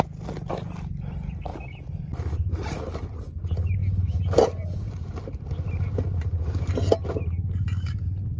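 Rustling and clunking of a backpack being rummaged through and a metal water bottle pulled out, with a few sharper knocks, over a steady low rumble.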